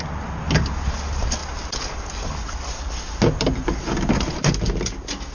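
Plastic door trim panel of a Mercedes Sprinter van knocking and clicking against the door as it is offered up and fitted, with a sharp knock about half a second in and more knocks and rattles in the second half.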